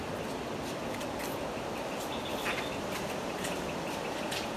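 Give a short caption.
Light clicks of dogs' claws on a tile floor over a steady background hiss, with a faint rapid chirping repeating in the background.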